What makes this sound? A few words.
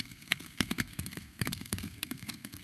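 rain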